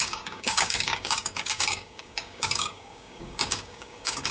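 Small balls clattering along a K'nex ball machine's plastic tracks and lifts: rapid runs of sharp clicks and rattles, thinning out in the middle and picking up again near the end.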